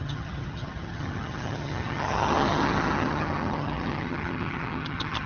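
A car passing by on the road: its tyre and engine noise swells to its loudest about two seconds in and then fades, over a steady low traffic rumble.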